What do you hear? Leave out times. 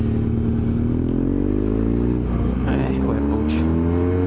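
BMW F800GS parallel-twin engine under hard acceleration to overtake.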